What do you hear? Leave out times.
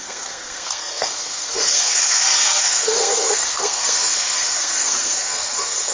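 Spicy tomato masala sizzling and hissing in a wok of hot oil.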